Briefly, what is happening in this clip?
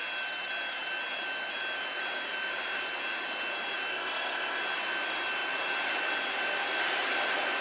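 Approaching freight train led by two Victorian B class diesel-electric locomotives.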